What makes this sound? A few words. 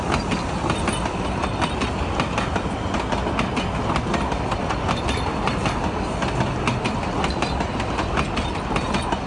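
steam train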